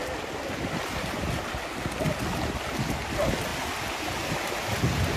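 Small waves washing and splashing in the shallows, with wind rumbling on the microphone.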